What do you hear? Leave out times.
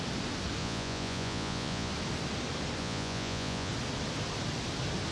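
Steady rush of a cascading rocky stream and its small waterfalls, an even, unbroken water noise.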